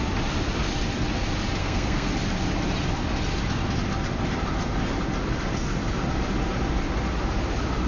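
Passenger train running on the rails: a loud, steady rumble and hiss, with a few short sharp clicks partway through.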